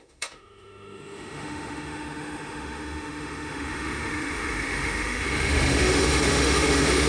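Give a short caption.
Draper WTL330A mini wood lathe's 250-watt motor switched on with a click.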